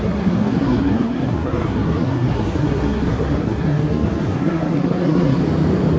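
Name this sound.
traffic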